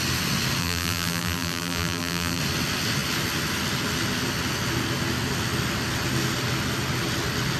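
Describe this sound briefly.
ATR 72 turboprop airliner noise: a steady, even rush of engine and air noise with a faint thin high whine.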